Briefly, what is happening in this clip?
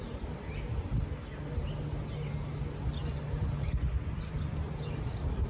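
Small birds chirping now and then, short high notes over a steady low outdoor rumble.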